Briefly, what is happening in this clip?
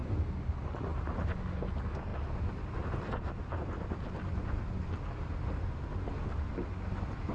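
A vehicle engine running steadily under heavy wind and rumble noise on the microphone, with a few brief knocks.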